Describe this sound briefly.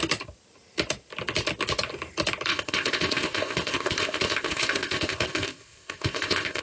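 Computer keyboard being typed on fast: a dense, continuous stream of key clicks that stops briefly a few times.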